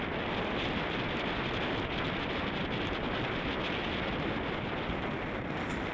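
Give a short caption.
Steady wind rush buffeting an action camera's microphone on a road bike moving at speed.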